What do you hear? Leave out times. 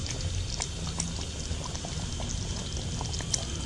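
Creamy white karahi gravy simmering in a karahi: a faint, steady hiss with scattered small pops of bursting bubbles.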